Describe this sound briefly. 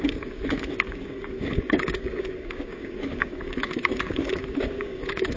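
Mountain bike riding fast over a rough, bumpy dirt trail: tyres rolling over dirt and dry leaves while the bike rattles and knocks over the bumps.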